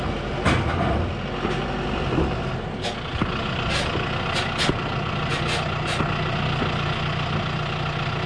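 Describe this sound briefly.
John Deere tractor's diesel engine running as the tractor drives up onto a wooden-deck flatbed trailer, growing louder as it comes closer.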